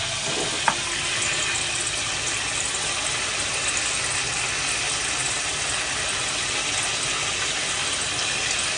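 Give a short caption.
A kitchen tap running steadily into a stainless-steel sink.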